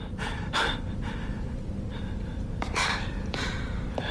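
A man's heavy breathing: a sharp gasp about a second in and another hard breath around three seconds, with a few faint clicks between.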